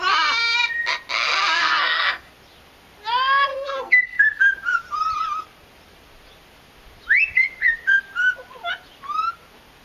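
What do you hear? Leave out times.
Blue-fronted amazon parrot calling in short bouts of whistled notes that sweep up and down.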